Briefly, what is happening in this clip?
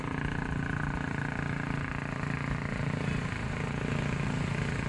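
Small motorbike engine running steadily while the bike is ridden, heard up close from the seat.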